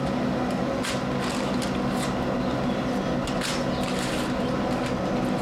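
Aluminium foil crinkling and crackling under gloved hands as raw pork ribs are moved on it, with a couple of sharp crackles and softer rustles. A steady hum runs underneath.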